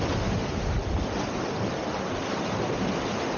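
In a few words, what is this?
sea waves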